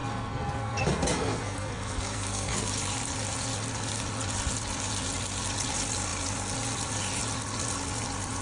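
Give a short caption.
Chicken leg quarters sizzling in their fat in a hot roasting dish, a steady crackling hiss over a low hum.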